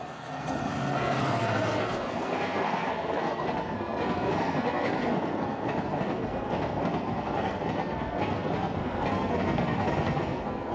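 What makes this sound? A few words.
train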